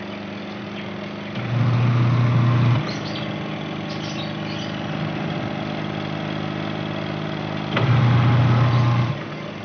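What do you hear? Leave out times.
Twin tub washing machine running with a new spin motor fitted: a steady electric hum.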